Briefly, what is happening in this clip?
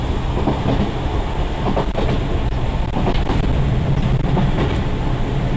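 Enshu Railway 1000 series electric train running, heard from inside the car.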